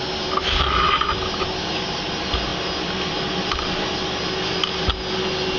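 Vertical milling machine running, its cutter taking a cleanup pass across the exhaust manifold's flange faces to surface them flat: a steady mechanical noise over a constant hum, with scattered sharp ticks in the second half.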